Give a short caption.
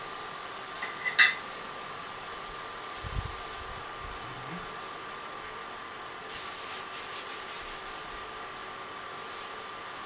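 A steady, high-pitched hiss.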